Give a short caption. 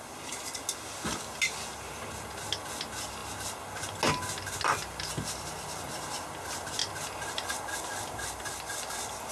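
Handling noise at a decade resistance box's switch panel while its contacts are cleaned.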